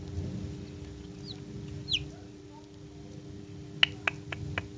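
A hatching chick peeping faintly from inside a pipped egg, two short high peeps falling in pitch, over a steady low hum. About four seconds in comes a quick run of sharp taps, the loudest sound.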